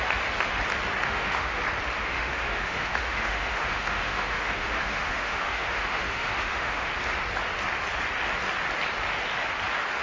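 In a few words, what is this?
applause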